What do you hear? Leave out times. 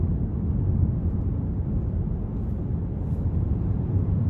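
Steady low rumble of road and engine noise heard from inside a Mercedes-Benz car driving along a road tunnel.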